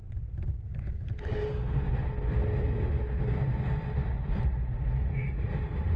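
Motorcycle running while riding along a trail: a steady, uneven low rumble, with a faint steady whine coming in about one and a half seconds in.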